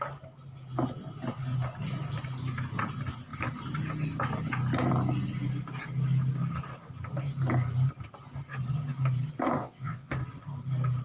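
Peeled garlic cloves dropped and handled in the clear plastic bowl of a small electric food chopper: a scatter of light clicks and knocks, the loudest about nine seconds in. A low steady hum lies under most of it.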